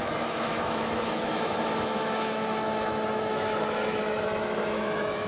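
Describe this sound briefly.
Turbine-powered scale RC helicopter (a REGA EC-145 model) flying past: a steady turbine whine over rotor noise.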